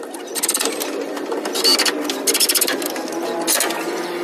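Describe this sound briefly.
Nail gun firing as wooden wall panels are fastened to a frame.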